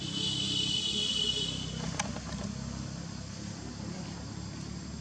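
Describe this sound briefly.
Steady low rumble of a motor vehicle engine running nearby.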